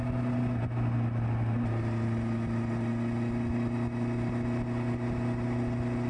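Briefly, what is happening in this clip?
Suzuki GSX1300R Hayabusa's inline-four engine pulling the motorcycle along, heard from an onboard camera. It rises in pitch as it accelerates and steps in pitch several times at gear changes.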